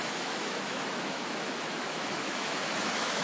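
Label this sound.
stream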